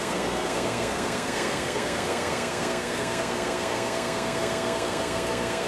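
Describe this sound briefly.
PVC shrink-film blowing machine running: a steady mechanical whine and hum from its motors, gearboxes and blower, holding several steady tones with no change in level.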